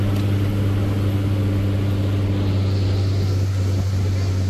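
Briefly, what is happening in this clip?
Steady low drone of a running vehicle engine, likely heard from inside a bus.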